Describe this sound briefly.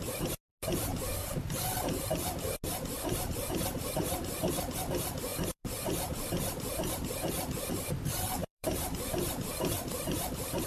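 A small A4 eco-solvent flatbed inkjet printer printing, its print-head carriage shuttling back and forth steadily.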